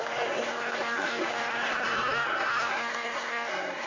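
Live audience applauding, with scattered voices mixed in; the clapping eases off near the end.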